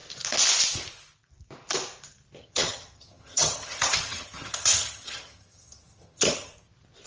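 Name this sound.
slime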